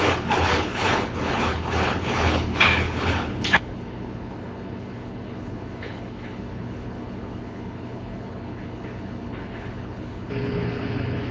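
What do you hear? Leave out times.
Wooden venetian blind worked by its pull cord, the slats clattering and rubbing against each other. A few sharp swishes come first.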